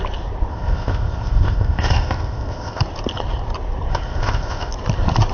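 A low steady rumble with scattered light clicks and faint water sounds while a hooked mirror carp is played on a spinning rod and reel.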